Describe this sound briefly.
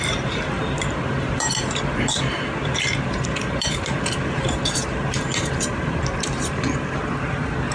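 Metal fork and spoon clinking and scraping against a ceramic bowl of laksa noodles as someone eats, with scattered sharp clinks throughout.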